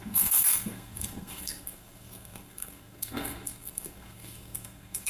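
Eating fried chicken: a crisp crackle of the breaded crust under half a second in, then faint chewing and a few small clicks.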